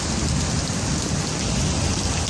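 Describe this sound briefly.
Heavy rain falling steadily.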